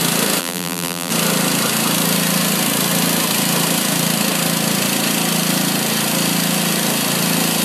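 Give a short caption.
Small gasoline engine of a sewer jetter (pressure washer) running steadily under load, with an even pulsing beat.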